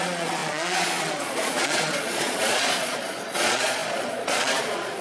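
Racing motorcycle engine being revved in short throttle blips, about one a second, the pitch rising and falling with each blip.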